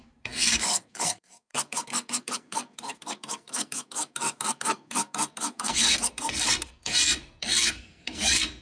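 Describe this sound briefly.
A flat hand file scraping in strokes across the metal jaw of an old TNC vice.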